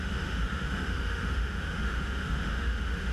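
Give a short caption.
Tanarg air trike's engine and pusher propeller running steadily in cruise flight, with wind rushing over the microphone.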